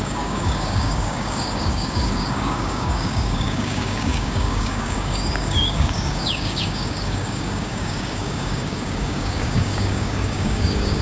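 Insects chirring in the evening: a steady high trill with groups of quick cricket chirps repeating. A few short falling calls stand out about five and a half seconds in, over a low outdoor rumble.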